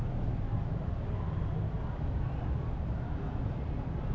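Busy street ambience: a steady murmur of crowd voices over a low rumble, with no single sound standing out.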